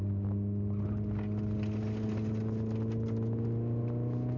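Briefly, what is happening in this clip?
Citroën Saxo VTS's 1.6-litre four-cylinder engine heard from inside the cabin at track speed.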